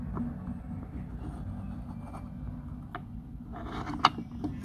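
Phone microphone handling noise: a steady low rumble from a hand covering the mic, with a few faint clicks and one sharper click about four seconds in.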